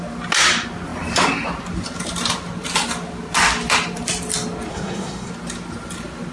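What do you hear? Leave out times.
Tape being torn from a roll and pressed onto the counter-top edge banding: a few short, sharp snaps and clicks.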